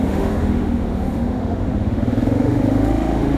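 Motorcycle engine running while riding in traffic, its note rising and falling gently.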